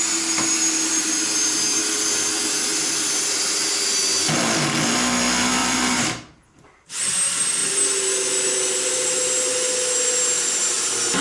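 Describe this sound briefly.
Cordless drill-driver driving screws through a metal joist hanger into a wooden joist.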